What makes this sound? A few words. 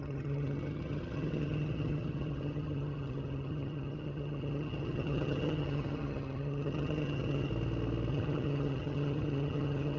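tractor engine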